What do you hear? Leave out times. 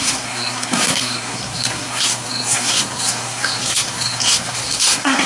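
Small stones and grit scraping and clinking as a toy construction vehicle is pushed through loose gravel and dirt.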